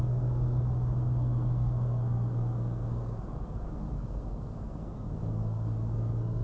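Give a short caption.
Toyota FJ Cruiser's 4.0-litre V6 and road noise heard from inside the cabin while cruising, the engine holding a steady drone.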